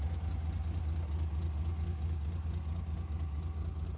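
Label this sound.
car engine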